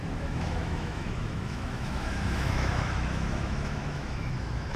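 Street traffic noise: a steady low rumble of vehicle engines, swelling a little around the middle.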